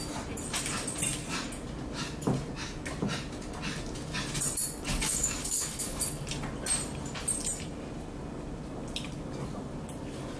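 Metal forks clinking and scraping on plates during a meal, mixed with close chewing and mouth sounds. A run of louder clinks comes in the middle.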